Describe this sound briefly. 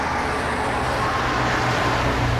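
Highway traffic going by: a steady noise of tyres and engines that swells and eases as vehicles pass, with a low engine hum underneath.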